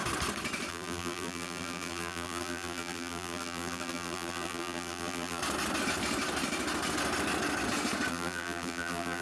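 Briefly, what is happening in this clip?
4-inch scale Fowler BB1 ploughing engine running under steam.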